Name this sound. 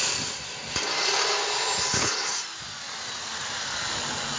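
electric drill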